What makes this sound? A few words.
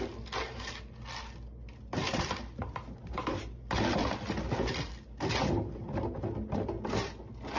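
dog kibble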